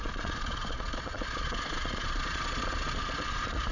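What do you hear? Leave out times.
Hero XPulse 200 motorcycle's single-cylinder engine running steadily under way, with wind rumble on the action camera's microphone.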